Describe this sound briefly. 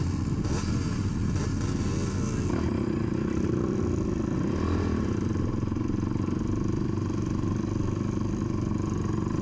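ATV engine running.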